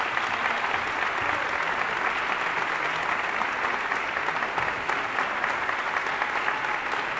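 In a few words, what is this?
audience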